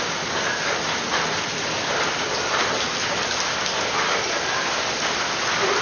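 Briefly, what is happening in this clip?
Steady rain falling: an even, dense hiss with scattered close drop hits pattering on surfaces.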